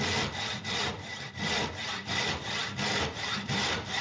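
Hand saw cutting across a 2x4 of softwood lumber, in a steady back-and-forth rhythm of about three strokes every two seconds.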